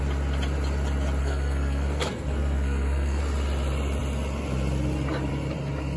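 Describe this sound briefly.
Sany SY75C excavator's diesel engine running steadily, its pitch shifting a few times, with a few short metallic clanks.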